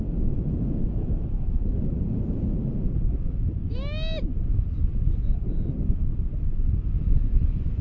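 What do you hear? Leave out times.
Wind rushing over a camera microphone in paraglider flight, a heavy steady buffeting.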